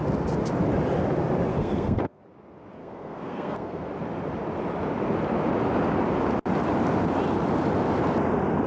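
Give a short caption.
Flash-flood surge of muddy water rushing down a dry desert wash: a loud, steady rush with wind buffeting the microphone.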